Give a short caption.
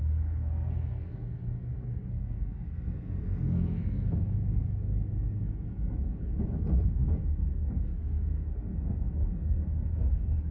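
A moving car's steady low rumble of road and engine noise, with a few sharp knocks along the way.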